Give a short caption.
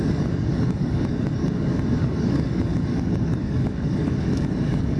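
Airliner cabin noise: a loud, steady, low rumble of the jet engines and the airflow past the fuselage, heard from inside the cabin.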